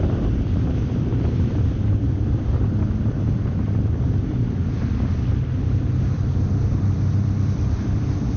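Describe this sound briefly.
Sea-Doo personal watercraft engine running steadily at cruising speed, with wind buffeting the microphone and the rush of water under the hull.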